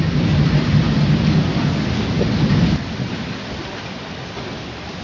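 Rain falling steadily, with a low rumble of thunder that stops abruptly about three seconds in, leaving only the rain.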